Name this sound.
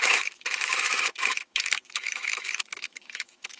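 sewing machine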